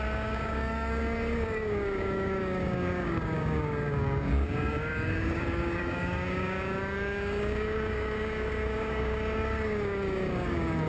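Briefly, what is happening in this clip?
IAME X30 Junior 125cc two-stroke kart engine running at racing speed. Its pitch climbs along each straight and drops sharply under braking.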